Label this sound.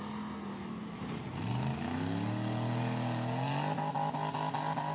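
truck engine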